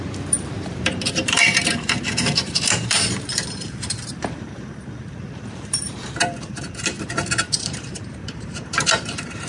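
Small metal clicks, clinks and scrapes as the parking brake shoe hold-down clips are pried off the backing plate with a pick and screwdriver. A few sharp clinks come about one and a half and three seconds in, and two more near the end.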